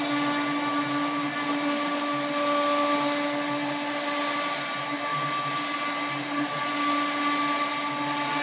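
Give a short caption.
CNC router spindle running steadily with a whine, its bit cutting shallow grooves along a layout in a sheet of board, with a hiss from the cutting.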